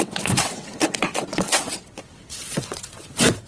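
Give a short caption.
White fluffy slime being pressed and kneaded by hand, giving off many quick irregular crackles and snaps as the air pockets in it pop and the surface tears.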